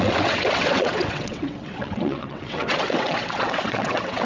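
A hooked sockeye salmon thrashing at the surface beside a boat while it is being netted, with water splashing and sloshing. The splashing is loudest in about the first second and comes again in shorter bursts later.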